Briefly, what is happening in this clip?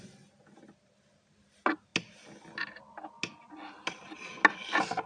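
Steel surgical instruments (needle holder and forceps) clicking and tapping as a suture is worked, with rustling of the fabric practice pad and thread being drawn through; about seven sharp clicks, scattered unevenly.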